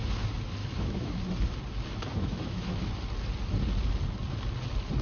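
Heavy storm rain pelting a car's windshield and roof, heard from inside the car, with a steady low rumble underneath.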